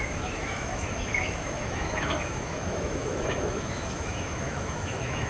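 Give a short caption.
Red-vented bulbul calling: short chirps and whistled notes scattered throughout.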